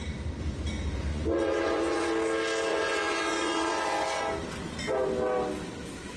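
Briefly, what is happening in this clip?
Air horn of a Norfolk Southern GE C44-9W freight locomotive blowing for a grade crossing.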